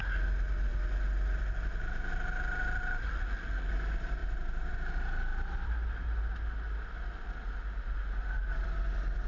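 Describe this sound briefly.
Go-kart engine running at speed, heard from on board, its pitch rising and falling as the kart brakes and accelerates through the corners, over a heavy steady low rumble.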